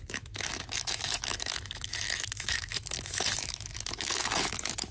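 Foil wrapper of a baseball card pack being torn open and crinkled by hand: a dense run of crackling and rustling.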